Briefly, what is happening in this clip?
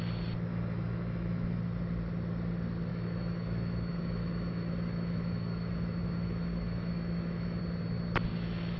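Cessna 182 Skylane's piston engine and propeller droning steadily in level cruise flight.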